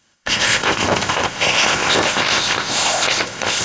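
Origami paper being folded and creased by hand, starting about half a second in: irregular light crinkles and rustles with crisp little clicks as the fingers flip the flap over and press the fold flat.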